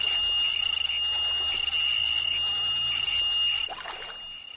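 Steady high-pitched buzz from a spinning reel as a pike takes the dead bait and runs with the line; it drops away sharply about four seconds in.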